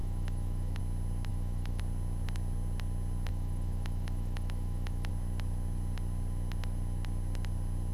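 Steady low hum and faint hiss with sharp, irregular clicks two or three times a second: electrical noise on the Cessna 152's headset audio feed, with no radio calls on it.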